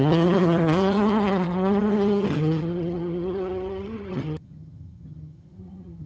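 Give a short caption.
M-Sport Ford Fiesta Rally2 rally car's engine revving hard on gravel, the pitch climbing and dropping again and again through gear changes.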